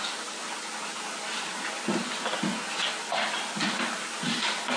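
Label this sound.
footsteps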